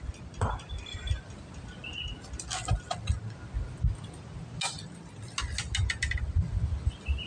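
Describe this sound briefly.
A traditional Javanese bow loosing an arrow.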